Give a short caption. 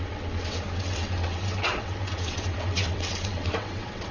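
Scattered light clinks and taps of steel kitchen vessels and containers being handled.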